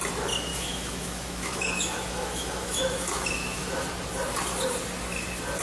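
Tennis rally: racket strikes on the ball about every one to one and a half seconds, with short high squeaks of players' shoes on the court between the shots, over a steady low hum.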